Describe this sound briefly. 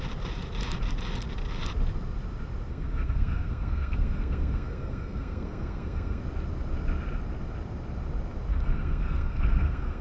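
Strong, gusty storm wind buffeting the microphone in deep rumbling surges, over surf breaking on the beach.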